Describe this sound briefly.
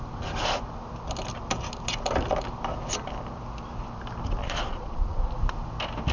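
Scattered knocks and scrapes of hands working on the metal parts of a rooftop package air conditioner, with the condenser fan assembly lifted aside, over a steady low background noise. The unit itself is not running.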